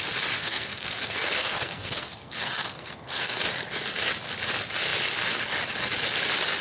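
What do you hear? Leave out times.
Plastic courier mailer bag crinkling as it is handled and torn open, a continuous crackle with many sharp ticks.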